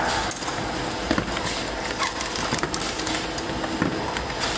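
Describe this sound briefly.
Semi-automatic pre-fold lock crash-bottom folder-gluer machine running, its belts and rollers carrying corrugated carton blanks through with a steady mechanical hum and rapid clattering and clicking.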